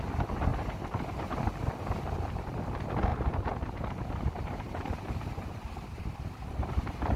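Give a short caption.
Small choppy sea waves washing and splashing against a rocky shore, the wash swelling and easing, under a steady low rumble of wind buffeting the microphone.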